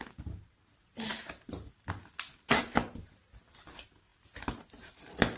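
Scissors cutting through packing tape on a cardboard box: a run of irregular snips, scrapes and crinkles of tape and cardboard, with a short pause about half a second in.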